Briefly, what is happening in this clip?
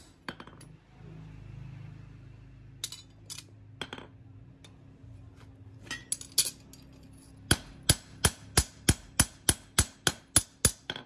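Hand hammer striking a knife blade forged from an aircraft bolt on a small round steel anvil.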